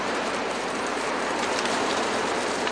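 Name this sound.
asphalt pouring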